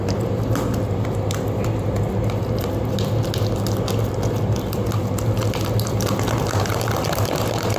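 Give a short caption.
Glossy slime being stirred and folded with a metal spoon in a plastic tub: a run of quick sticky clicks.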